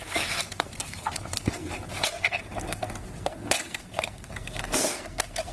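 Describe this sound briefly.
Nylon zip ties being fastened and handled around cables on a metal TV mount bracket: irregular clicking and rustling.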